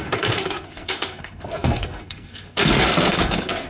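Aluminium PAR can stage lights clanking and rattling as they are handled on a metal pipe bar. There are two louder bursts of metal clatter, one at the very start and one about three seconds in, with smaller knocks between.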